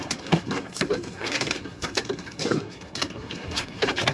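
Irregular knocks and slaps, about two a second.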